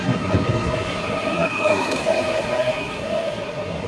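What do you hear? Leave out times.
Newag Elf (27WE) electric multiple unit running past close by and moving off along the platform.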